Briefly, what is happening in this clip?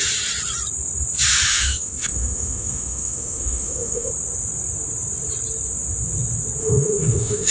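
Yellow-bellied prinia nestlings begging in the nest.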